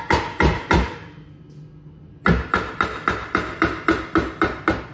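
A mallet tapping an aluminium gearbox top plate down over its bearing fits and dowel pins, each blow with a short metallic ring. Four quick taps, a pause of about a second and a half, then a steady run of taps at about four a second.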